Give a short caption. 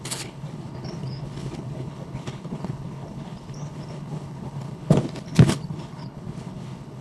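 Handling noise from unpacking: polystyrene foam packaging, a paper instruction sheet and small plastic parts rustling and clicking in short bursts, with a few sharp clicks and quieter spells in between. A faint steady low hum lies underneath.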